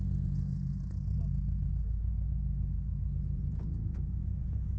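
Car engine idling with a steady, deep exhaust rumble, a few light clicks in the last couple of seconds.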